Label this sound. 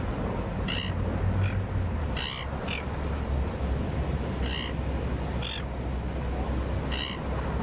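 gull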